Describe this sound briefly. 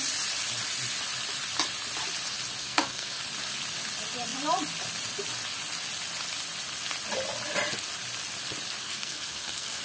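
Pork belly pieces sizzling as they fry in an aluminium wok, with a metal spatula scraping and clicking against the pan now and then.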